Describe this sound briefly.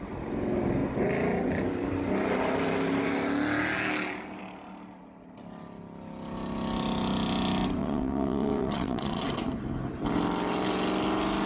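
Third-generation Coyote 5.0 V8 in an S197 Mustang, running on E85, accelerating hard in several pulls, heard from a car alongside and behind it over road noise. Its sound swells and falls with each pull, with a clear lull between the first two.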